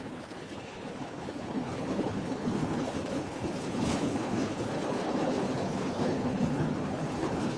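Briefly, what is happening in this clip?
Wind blowing across the microphone over choppy, whitecapped water, with waves washing.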